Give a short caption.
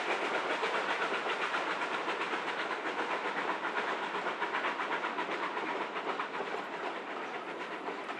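Steam locomotive working a passenger train past.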